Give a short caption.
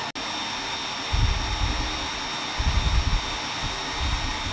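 Algolaser Alpha 22W diode laser engraver running an engrave: a steady airy hiss with a few high whining tones.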